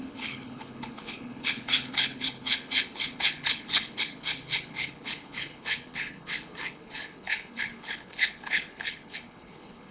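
Metal mesh grille of a dynamic microphone being screwed back onto the handle by hand: a run of short raspy clicks from the threads, about four a second, starting about one and a half seconds in and stopping near the end.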